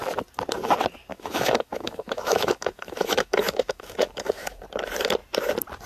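Camera handling noise: irregular clicks, scrapes and rubbing as the recording phone is taken off its tripod mount.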